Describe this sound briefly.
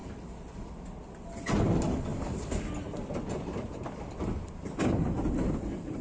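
Hankyu electric train running on the rails with a steady rumble, its wheels clanking over rail joints or points.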